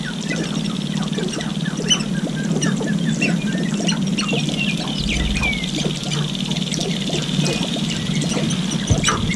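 A lek of displaying sharp-tailed grouse: many short clucks, cackles and chirps overlap, with a sharp click near the end, over a steady low drone.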